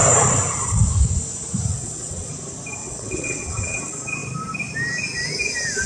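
Tropical forest ambience: a steady high insect drone, with a short chirping note repeated about twice a second from midway and a brief wavering whistled call near the end.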